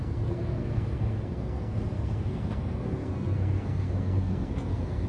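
A steady low engine rumble with outdoor background noise.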